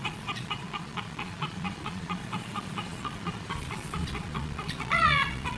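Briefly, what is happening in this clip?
Chickens clucking in a quick run of short, repeated notes.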